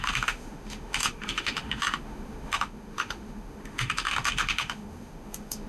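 Computer keyboard typing in several short bursts of keystrokes, with pauses between them.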